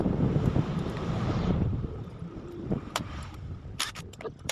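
A rushing noise for about two seconds, then a few sharp clicks from small metal engine parts and tools being handled over a steel parts tray.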